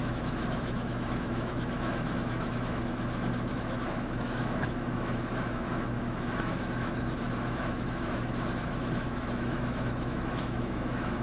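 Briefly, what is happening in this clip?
Steady strokes of colouring on paper, a light continuous scratching and rubbing, over a steady low hum.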